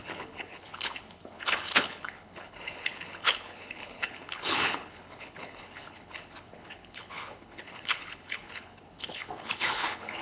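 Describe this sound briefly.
Someone eating instant noodles close to the microphone: chewing.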